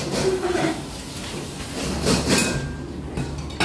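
Dishes and tableware clinking and knocking in a few separate strokes, with a sharp clink near the end, over low room noise.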